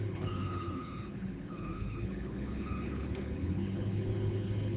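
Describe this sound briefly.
Diesel engine of a container-handling machine running steadily.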